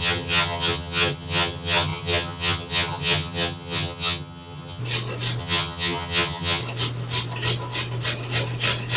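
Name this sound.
kitchen scraping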